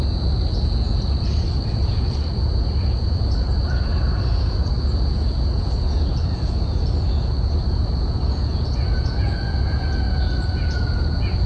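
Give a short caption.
An insect chorus trills as one steady high tone under a low background rumble.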